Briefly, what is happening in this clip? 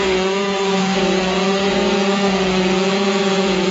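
Chainsaw cutting lengthwise along a log to rough out a belly groove, the engine held at a steady high pitch under load.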